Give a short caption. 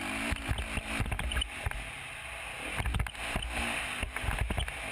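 Dirt bike engine rising and falling in pitch as the rider works the throttle around the track, heavily buried in wind buffeting on a helmet-mounted microphone.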